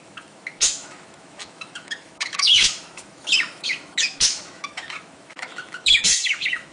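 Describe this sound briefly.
A pair of budgerigars chattering during mating.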